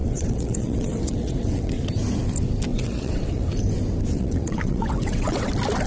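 Swamp water sloshing steadily around a wading angler, with a few faint clicks of fishing tackle being handled.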